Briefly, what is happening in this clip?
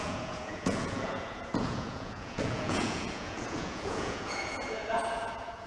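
A basketball bouncing and thudding on an indoor court, with repeated sharp impacts, under indistinct shouts and calls from players echoing in a large gym hall.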